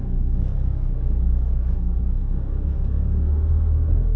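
Low, steady rumble of a four-wheel drive's engine and tyres heard from inside the cabin while driving slowly, growing a little stronger about three seconds in.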